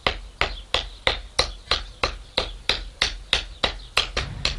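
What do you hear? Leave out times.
Small hammer tapping on the wooden pole of a homemade wheel planting tool.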